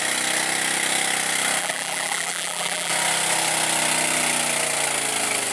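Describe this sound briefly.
A lifted Chevrolet mud truck on tractor tires revving its engine hard as it churns through a mud pit.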